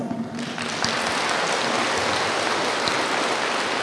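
Audience applauding: an even wash of many hands clapping that sets in within the first second and holds at a steady level.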